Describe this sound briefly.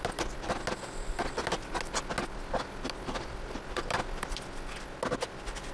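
Wooden mallet striking a chisel in a long series of sharp knocks, chipping bark off the live edge of a wood slab.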